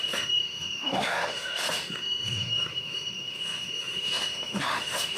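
An insect trilling steadily on one high note, with two short louder scuffs of movement about one and a half seconds in and again near the end.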